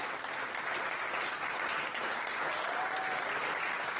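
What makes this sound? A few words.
audience applause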